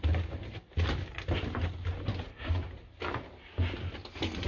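Footsteps crunching on the rock and gravel floor of a mine tunnel, a step about every half second to second, over a steady low hum.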